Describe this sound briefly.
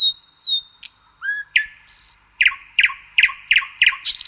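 Nightingale singing: varied phrases of repeated sharp notes, clear whistles and fast buzzy trills, separated by short pauses.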